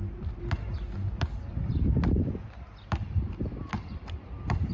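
A basketball bouncing on an outdoor hard court as it is dribbled, with six sharp slaps about 0.8 seconds apart. A low rumble swells around two seconds in.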